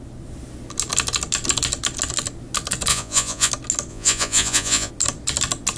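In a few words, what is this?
mechanical keyboard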